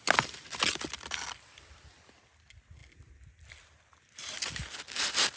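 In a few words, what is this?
rocks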